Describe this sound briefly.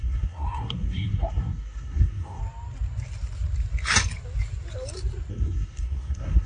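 Macaques feeding.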